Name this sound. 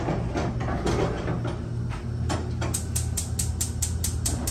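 gas igniter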